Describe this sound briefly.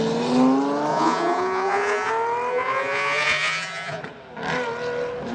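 Lamborghini Murciélago V12 revving as it pulls away.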